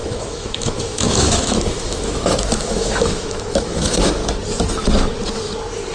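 Utility knife slitting packing tape along a cardboard box, with scraping and tearing of the tape and cardboard and a few sharp taps, the loudest two about four and four and a half seconds in.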